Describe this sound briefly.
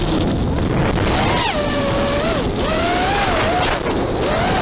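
Racing quadcopter's EMAX RS2205 brushless motors whining.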